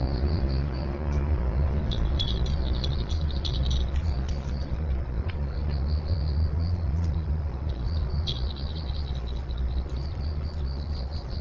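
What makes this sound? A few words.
insect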